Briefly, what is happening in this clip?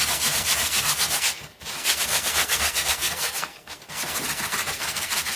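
Rapid back-and-forth scrubbing of a bathtub floor with a gloved hand and pad, a dense scratchy rubbing that stops briefly a few times.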